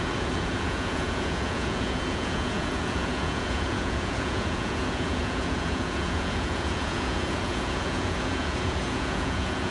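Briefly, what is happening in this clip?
Loud, steady drone of a ship's engine room machinery running, with a few constant hums and whines over it.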